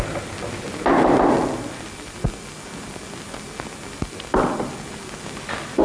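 Knocking on a wooden office door, then a few sharp thuds of a hand stamp pressed down onto papers on a desk.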